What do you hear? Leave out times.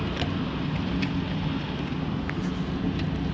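Steady rush of tornado-force wind and heavy rain heard through a window pane, with a few sharp ticks against the glass.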